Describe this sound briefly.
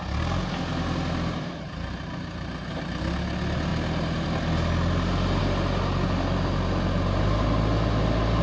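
JCB 3DX backhoe loader's diesel engine running while the machine works. Its note steps up and down several times as the throttle changes.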